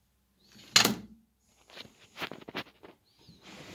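Handling sounds at the TV: a sharp knock about a second in, then a quick run of small clicks and taps, and a soft rustle near the end.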